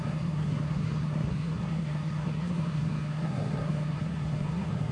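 Steady low drone inside the saloon of a CAF Class 3000 diesel multiple unit standing at a platform: its MTU diesel engine idling under the hum of the air-conditioning unit.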